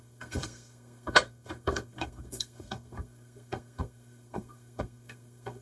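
An irregular run of small sharp clicks and knocks from hands handling a bar clamp and plastic resin cups on a workbench, the loudest knock about a second in. A steady low hum runs underneath.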